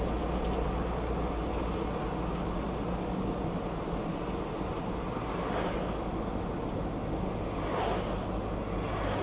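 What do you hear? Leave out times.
Steady road and engine rumble inside a car cruising at about 30 mph.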